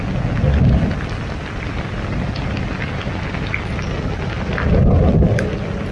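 Steady rain falling, with scattered taps of single drops, and short low rumbles of thunder just at the start and again about five seconds in.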